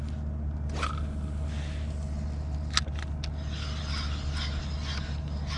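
A steady low hum, with a few sharp clicks and a short rattle from a spinning reel and rod being handled.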